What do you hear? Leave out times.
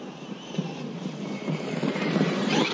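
Traxxas Maxx RC monster truck driving on dirt and dry leaves. Its brushless electric motor whines up and down in several bursts of throttle, and the tyres churn the ground.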